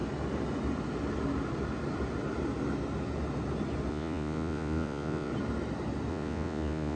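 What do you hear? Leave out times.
1996 Bard 3-ton wall-mounted heat pump running steadily in cooling mode: a low compressor hum under the steady rush of the outdoor condenser fan.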